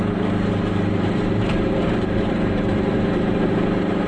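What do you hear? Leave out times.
Goggomobil's small air-cooled two-stroke twin engine running under way, heard from inside the cabin with road noise.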